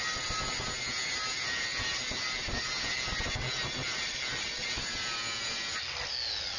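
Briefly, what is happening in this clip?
Makita XGT GA005G 40V brushless cordless angle grinder grinding the face of a steel square tube, a steady grinding noise of the disc on the metal.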